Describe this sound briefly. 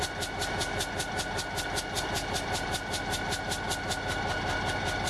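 EMD GT-26 locomotive diesel engine running.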